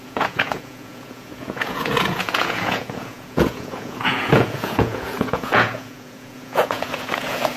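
Handling noise from a paper instruction manual and packaging being put aside on a workbench: paper rustling with several short knocks and taps, the sharpest about five and a half seconds in.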